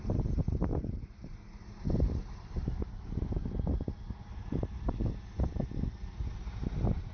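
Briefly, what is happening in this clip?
SM42 diesel shunting locomotive running as it pulls a train of coaches away, with low rumbling and uneven low thumps throughout.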